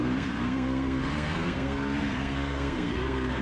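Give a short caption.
Kawasaki motocross dirt bike engine at race pace, heard from on board, revving up and falling back over and over as the rider accelerates, shifts and rolls off around the track.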